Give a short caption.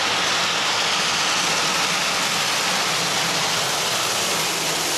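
Reading & Northern No. 425, a Baldwin 4-6-2 Pacific steam locomotive, running past at speed with its exhaust and running gear loud.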